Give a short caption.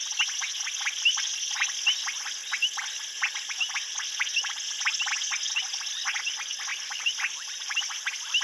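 Night chorus of many frogs giving rapid, overlapping short clicks and chirps, over a steady high insect drone.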